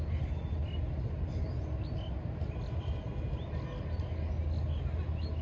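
Outdoor ambience: a steady low rumble with faint, short high chirps scattered through it.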